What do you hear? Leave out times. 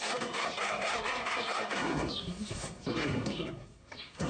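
A burst of noise.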